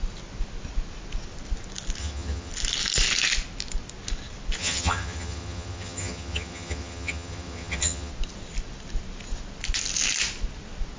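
Glittery slime squishing and crackling as it is worked in a metal garlic press and squeezed out through the holes. Two louder crackly squishes stand out, about three seconds in, with a sharp click, and again about ten seconds in; between them only small clicks and handling.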